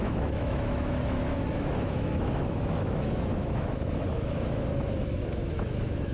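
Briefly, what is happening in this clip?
Royal Enfield Classic 350's single-cylinder engine running steadily at riding speed, with wind noise on the camera microphone.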